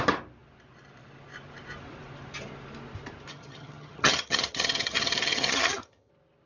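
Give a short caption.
Pneumatic impact wrench rapidly hammering loose the nuts on a garden tractor's rear wheel hub, in bursts.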